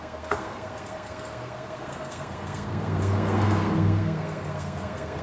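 Hand ratchet clicking in short, irregular runs as screws are turned out on a long extension. A low hum swells up and fades away in the middle.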